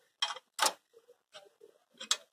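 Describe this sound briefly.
Metal hand tools clicking and clinking irregularly against the kick-start shaft and spring of a Royal Enfield Standard 350 engine as a new kick-start return spring is levered onto its anchor.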